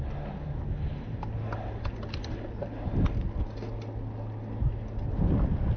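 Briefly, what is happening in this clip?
Wind buffeting the microphone of a camera on a moving mountain bike, a steady low rumble with tyre noise and scattered sharp clicks and rattles from the bike.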